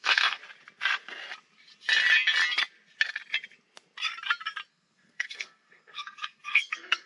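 A series of short scraping and clinking sounds from metal being handled, about a dozen irregular strokes with a light ringing in some of them.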